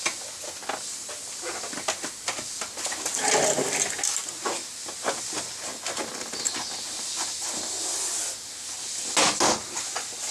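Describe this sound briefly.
Plastic retaining clips of a Kia Forte 5 front door panel snapping loose as the panel is levered and pulled off the door, with handling rustle between.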